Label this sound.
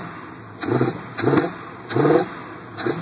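engine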